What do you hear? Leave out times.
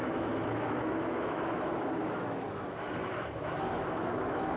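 Truck engine and road noise heard inside the cab while driving: a loud, steady drone with a faint wavering engine note.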